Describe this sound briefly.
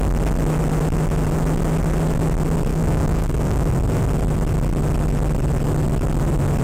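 Porsche 911's flat-six engine running steadily at highway cruise, heard from inside the car as a loud, even low drone over road and wind noise. The note holds smooth, a sign the freshly built 3.4 engine is running well.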